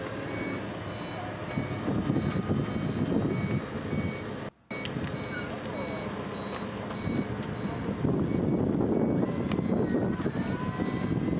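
Wheelchair lift on a van's rear door beeping its warning tone in a steady repeating pattern while the electric lift runs, lowering the platform to the ground. The sound breaks off for an instant about four and a half seconds in, and the beeping fades in the second half as the lift keeps running.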